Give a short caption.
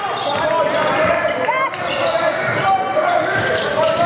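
A basketball bouncing on a hardwood gym floor during play, with sneakers squeaking and players' and spectators' voices echoing through the large gym.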